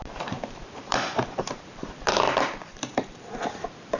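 Perforated cardboard door of an advent calendar being pressed in and torn open by hand: a sharp crack about a second in, then a louder spell of crackling and a few fainter ticks.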